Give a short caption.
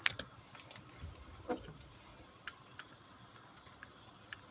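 Low, steady rumble inside a car.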